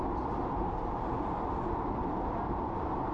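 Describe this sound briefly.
Singapore MRT train running between stations, heard from inside the passenger car: a steady rumble of wheels on rail with a steady whine running through it.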